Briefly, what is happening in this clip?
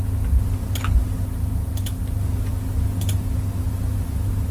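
Computer keyboard keys tapped in scattered, irregular clicks, over a low steady hum.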